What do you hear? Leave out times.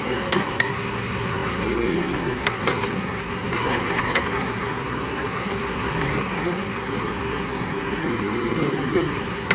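Kubota KH-027 mini excavator's engine running steadily. Its note rises and shifts now and then as the arm and bucket work.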